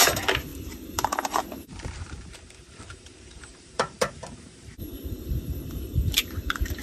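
Small clicks and knocks of camp cooking: utensils, a butter bowl and a metal sandwich press handled on a camp stove. Near the end comes a quick run of taps as an egg is cracked against a steel cup. A low rumble runs underneath.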